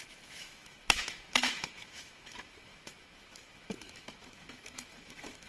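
Two sharp knocks about half a second apart a little over a second in, then a softer knock near four seconds, amid faint scattered clicks.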